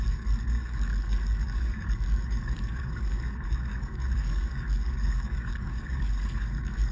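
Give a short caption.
Steady low rumble of a fatbike riding over packed snow: wide tyres rolling and wind on the microphone.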